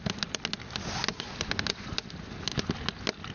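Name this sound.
campfire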